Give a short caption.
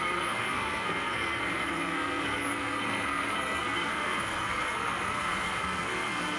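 Car cruising at a steady highway speed, heard from inside the car: an even drone of engine, tyres and wind with no revving or gear changes.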